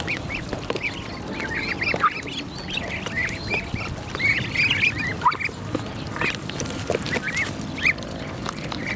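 A flock of Muscovy ducks calling with many short, high, overlapping calls while they feed on wet duckweed from a tub, with a steady noisy bed of bills working the feed.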